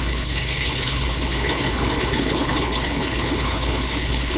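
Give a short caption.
Brazing torch flame burning steadily on the copper lines at a walk-in freezer evaporator's expansion valve, a constant low-heavy rushing noise.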